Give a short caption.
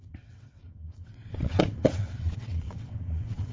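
Handling noise from a tablet that is slipping and being caught: a few knocks and rubbing on the device.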